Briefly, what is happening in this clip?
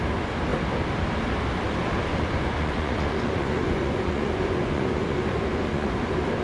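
Cabin running sound of a Toei 5300 series electric train travelling steadily at speed: a constant rumble of wheels on rail and running gear.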